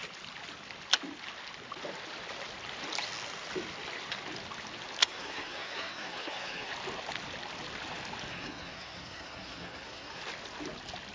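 Water swishing and lapping against a small drifting boat's hull, with a few sharp knocks on the boat, the loudest about five seconds in.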